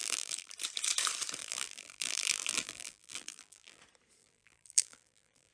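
Foil wrapper of a Panini Mosaic football card pack crinkling loudly as it is torn open, for about three seconds. Then comes quieter handling of the cards, with one sharp click about four and a half seconds in.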